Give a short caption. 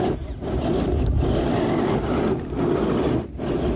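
RC rock crawler's electric motor and geartrain whirring under throttle, with the tyres spinning and scrabbling on loose dirt.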